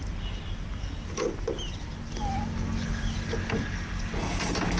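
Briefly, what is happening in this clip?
A few short sharp clicks and taps over a low steady rumble, with no engine running.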